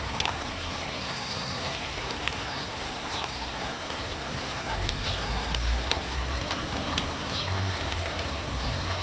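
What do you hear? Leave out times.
Rain falling steadily onto a shallow puddle of standing water, with many individual drops ticking as they splash.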